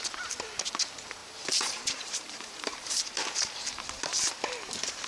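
Sharp, irregular pops of tennis balls bouncing and being struck by racquets on outdoor hard courts, the loudest about two and three and a half seconds in, with light footsteps on the court.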